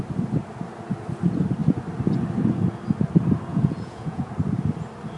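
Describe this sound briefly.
Honey bees buzzing around a frame held over an open hive, single bees passing close in uneven swells of hum. One sharp click sounds late on.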